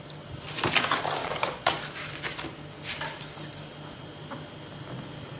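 Sheets of paper rustling and sliding over a cutting mat as they are shifted and turned, with a few light taps and one sharp click about one and a half seconds in, then a second brief rustle.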